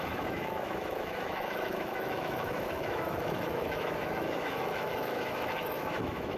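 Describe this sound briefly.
A light helicopter's turbine engines and rotor running steadily and loudly as it takes off from a dusty field and climbs away overhead.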